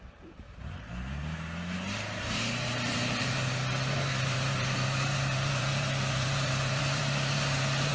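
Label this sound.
vehicle engine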